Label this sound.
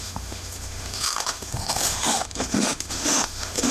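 ice chewing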